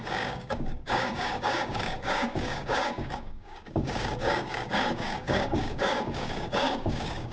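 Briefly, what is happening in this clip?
Table saw running.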